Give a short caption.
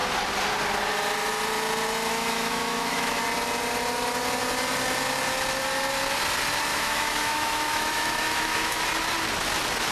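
Race car engine heard from inside the cockpit under full racing load.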